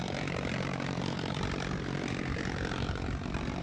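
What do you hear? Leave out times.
V-1 buzz bomb pulse jet (Argus As 014) running with its loud, steady buzzing drone.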